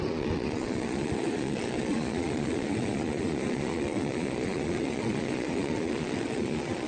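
Steady rush of sea surf breaking on a sandy beach, with a low, uneven rumble of wind on the microphone.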